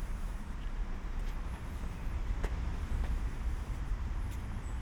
Vallée de la Pétrusse, Luxemburg - climbing up the stairs
climbing up the steep stairs to the upper Luxembourg, from the bottom of Vallée de la Pétrusse. An aircraft is flying over, creating heavy drones in the narrow valley.
(Olympus LS5, Primo EM172)